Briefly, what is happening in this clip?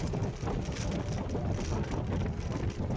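Steady running noise of a moving vehicle, engine and road together, with wind rumbling on the microphone.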